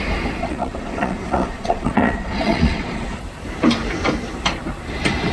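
Scattered faint clicks and knocks of coaxial cable and connectors being handled, the loudest about one and a half seconds in, as a filter is put in line with an antenna feed.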